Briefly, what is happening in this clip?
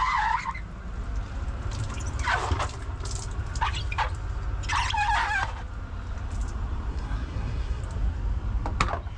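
Water-blade squeegee dragged across a wet fibreglass deckhead, squeaking in short bursts several times, over a steady low rumble.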